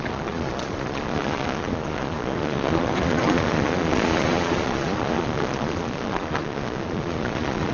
石門區富基里, New Taipei City - the waves
Big waves, sound of the waves
Zoom H4n+Rode NT4(soundmap 20120711-13 )
11 July 2012, ~06:00